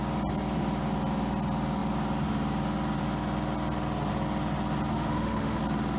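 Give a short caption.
1963 Oldsmobile Jetfire's turbocharged 215 cubic-inch aluminum V8 running at a steady, unchanging speed during its camshaft break-in run.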